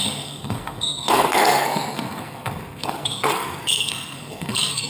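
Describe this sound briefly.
Squash rally.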